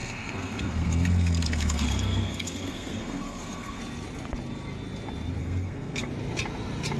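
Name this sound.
vehicle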